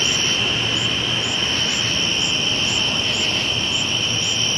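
Night insect chorus: crickets trilling steadily, with a higher-pitched chirp repeating at an even pace.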